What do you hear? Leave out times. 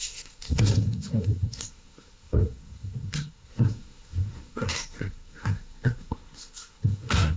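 A deck of trading cards being shuffled by hand.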